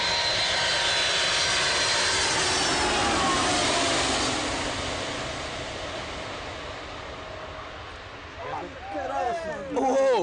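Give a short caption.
Steady low drone of jet engines heard from inside an airliner cabin.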